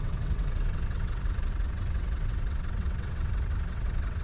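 Diesel engine of a Volare A8 motorhome idling steadily while stopped, heard from inside the cab.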